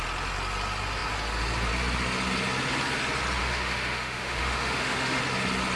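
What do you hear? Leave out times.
Toy garbage truck driving across concrete.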